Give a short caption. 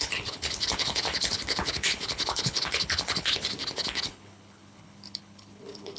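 Fast, dense scratchy rubbing of hands massaging over a man's ear and the side of his head.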